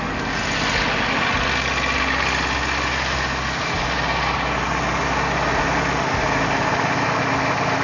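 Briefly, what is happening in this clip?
Wood-Mizer LT40 Wide portable sawmill running steadily, its engine driving the band blade through a monkey pod log.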